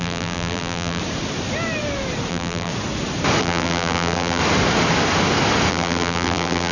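Steady rush of water tumbling down a rocky mountain stream's cascades. About three and a half seconds in, the rushing becomes suddenly louder and brighter.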